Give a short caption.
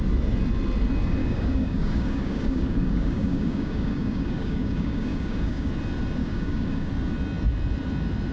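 An Airbus A320-family airliner's engines at takeoff thrust, heard from inside the cabin over the wing, with a heavy rumble of the wheels on the runway.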